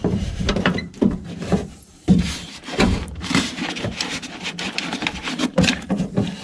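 Irregular knocking, scraping and rubbing from the window glass and track being worked by hand inside an opened car door, with sharp knocks at the start, about halfway through and near the end.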